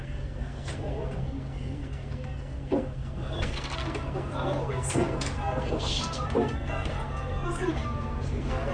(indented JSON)
{
  "title": "neoscenes: ARC Gloria captains lounge",
  "latitude": "-33.86",
  "longitude": "151.21",
  "altitude": "11",
  "timezone": "Australia/NSW"
}